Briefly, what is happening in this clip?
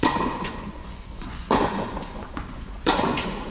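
Tennis balls struck back and forth in a rally.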